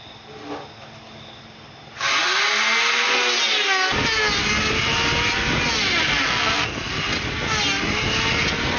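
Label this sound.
electric planer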